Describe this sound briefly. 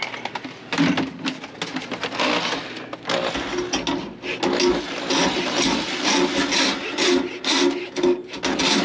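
Water splashing and running in a kitchen sink.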